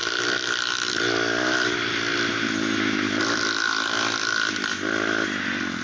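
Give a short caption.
Kawasaki KLX150 trail bike's single-cylinder four-stroke engine heard up close, revving up and dropping back over and over as the throttle opens and closes through the gears.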